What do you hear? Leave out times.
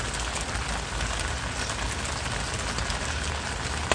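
Light rain falling steadily on black plastic mulch film, with a few faint ticks.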